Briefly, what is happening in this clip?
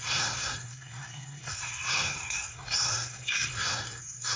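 Insect chorus.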